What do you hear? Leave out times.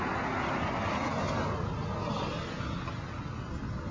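A vehicle passing on the road.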